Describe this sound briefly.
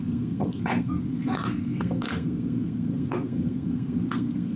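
Rubber sneaker soles shuffling and scuffing on stone paving: a scattering of short, irregular scrapes and clicks over a steady low background hum.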